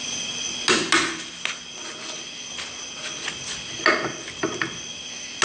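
Click-type torque wrench on a spindle nut socket, tightening a Dana 60 front axle's inner spindle nut, which sets the wheel bearings, to 50 ft-lb. A few sharp metallic clicks and clacks, two about a second in, one near four seconds and the last near the end, as the wrench reaches its setting.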